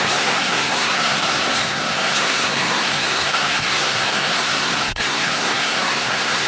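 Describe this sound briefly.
Steady rain falling.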